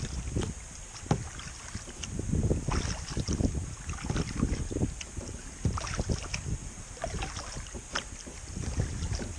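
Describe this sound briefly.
Kayak being paddled on calm water: irregular paddle splashes and drips over a low, continuous rumble of wind on the deck-mounted camera's microphone.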